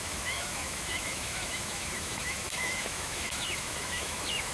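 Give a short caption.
Birds chirping and calling continually, over a low outdoor rumble.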